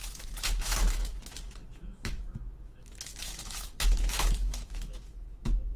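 Foil trading-card pack wrappers crinkling and tearing as packs are handled and ripped open, in several bursts of rustling, with a sharp click about two seconds in.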